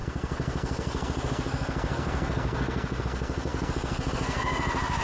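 KTM Duke 125's single-cylinder four-stroke engine idling through a Scorpion exhaust, an even rapid pulsing, while a car drives through flood water with a steady hiss of spray. About four and a half seconds in, a steady high tone joins.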